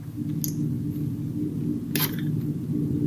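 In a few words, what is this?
screwdriver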